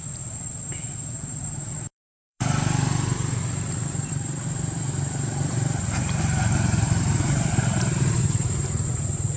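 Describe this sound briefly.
Steady low rumble of motorbike traffic on the road.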